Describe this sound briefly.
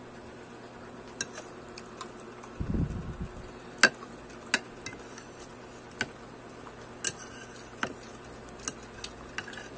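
Close-up eating sounds: scattered sharp clicks and taps of a metal fork and dishes.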